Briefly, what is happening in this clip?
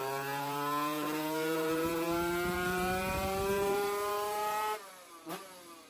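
Two-stroke drag-bike engine making a full-throttle dyno run: the engine note climbs in pitch through the gears.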